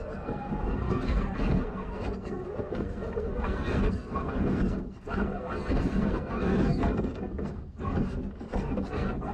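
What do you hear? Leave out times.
Element Enduro Trailrunner scale RC crawler's electric motor and gears whining, close up on board, the pitch wavering up and down as the throttle changes.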